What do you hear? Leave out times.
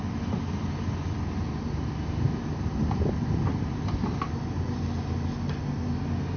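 Backhoe loader's diesel engine running steadily under load as the rear bucket digs.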